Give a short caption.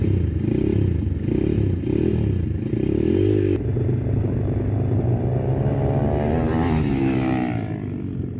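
Pitbike engines running close by.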